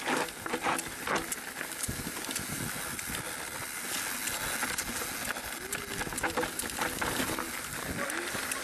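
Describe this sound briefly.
Ride noise from a YT Capra enduro mountain bike descending a dirt forest trail: wind rushing over the camera microphone, tyres running on the dirt, and the bike clattering over bumps in irregular bursts.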